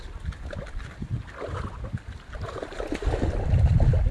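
A hooked fish splashing and thrashing at the water surface as it fights the line. Wind rumbles on the microphone, growing louder near the end.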